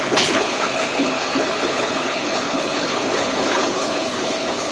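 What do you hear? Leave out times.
Electric flour mixer running.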